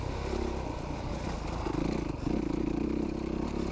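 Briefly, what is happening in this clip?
2017 Honda CRF450R's single-cylinder four-stroke engine running under load off-road, its pitch rising and falling as the throttle is worked along a rough gravel track.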